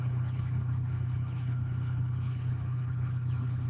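Steady low drone of a running vehicle engine, with short falling chirps above it every second or so.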